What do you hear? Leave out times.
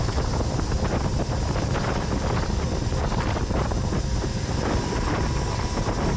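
Wind buffeting the microphone on a speeding motorboat, over the steady rush of its churning wake and the drone of its engine, with a faint steady whine.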